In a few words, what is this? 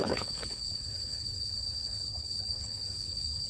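insects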